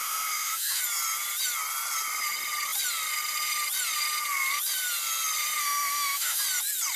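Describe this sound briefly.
Angle grinder grinding the cutting edge of a steel lawn mower blade held in a bench vise: a high whine whose pitch dips and recovers as the disc is pressed against the steel.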